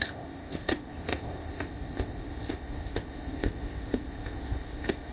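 A raw carrot stick being bitten and chewed, a crisp crunch about twice a second.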